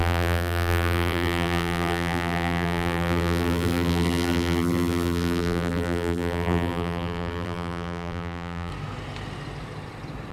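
Motor vehicle engine running close by, loud for the first half and fading away from about seven seconds in, as of a vehicle passing on the road.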